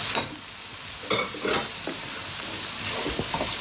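Tomato-onion masala sizzling and frying in a non-stick pan while a wooden spoon stirs it. The spoon gives a few sharp knocks and scrapes against the pan, the strongest just after the start.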